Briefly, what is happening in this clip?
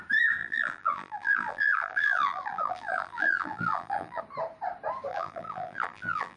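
Litter of Labrador Retriever puppies, about three and a half weeks old, whimpering and crying.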